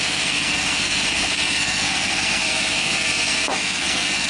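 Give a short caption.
Band sawmill running steadily with a hissing, machine-like whir.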